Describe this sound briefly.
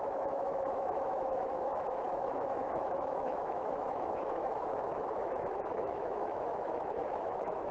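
A steady, even noise with no clear tones or rhythm.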